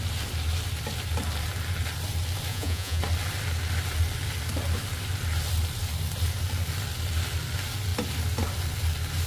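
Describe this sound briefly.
Julienned vegetables and chicken stir-frying in a nonstick frying pan: a steady sizzle, with the spatula scraping and tapping against the pan at scattered moments as the food is turned, over a steady low hum.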